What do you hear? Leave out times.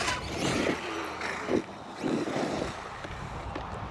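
ARRMA 8S brushless RC monster truck driving hard on loose dirt: a motor whine rising and falling with the throttle over steady tyre and dirt noise, with several short knocks as the truck lands or hits the ground.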